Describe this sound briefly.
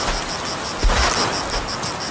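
A desert elephant's footsteps on dry ground.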